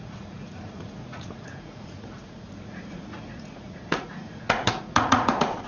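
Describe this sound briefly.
A spoon spreading and levelling a layer of chopped mushrooms in a plastic food container.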